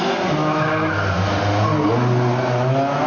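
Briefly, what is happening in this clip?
Citroën C2 rally car's engine revving hard, its pitch rising and falling as the driver works the throttle through the course.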